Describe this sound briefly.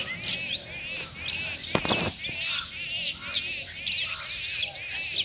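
A dense chorus of small birds chirping and twittering without a break.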